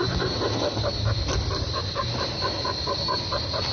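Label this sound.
dog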